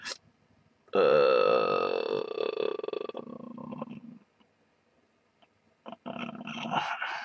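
A man's long, drawn-out, croaky "uhhh" of hesitation lasting about three seconds, followed near the end by a shorter mumble, as he works out the diodes' value.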